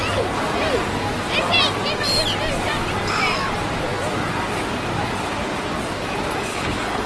City of Sunderland - The City of Sunderland
A short, general day-in-the-life summary of a bustling, excited, active afternoon in and around the City of Sunderland.
Sunderland, UK, 26 July 2014, 12:00